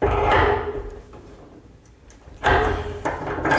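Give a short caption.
Water pump pliers gripping and turning the compression nut on the bottom joint of a new thermostatic radiator valve while it is tightened.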